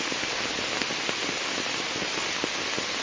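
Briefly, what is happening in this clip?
Steady rain falling onto standing water and shrub leaves, a dense, even hiss of countless drops striking the water's surface.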